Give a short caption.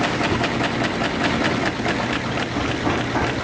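Heavy industrial sewing machine stitching through a thick leather boot sole: a rapid, even run of needle strokes.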